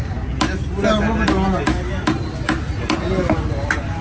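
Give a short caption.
Heavy knife chopping tuna loin into cubes on a wooden log chopping block.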